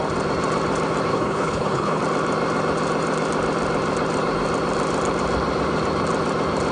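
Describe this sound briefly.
Radio-controlled Scania R620 truck's sound module playing a steady diesel engine running sound as the model drives.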